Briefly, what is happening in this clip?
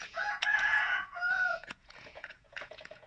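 A rooster crowing.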